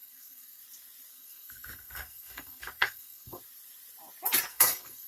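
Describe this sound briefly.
Chef's knife cutting kernels off an ear of fresh corn on a plastic cutting board: irregular knocks and short scraping strokes of the blade against the board, a few of them sharp and loud.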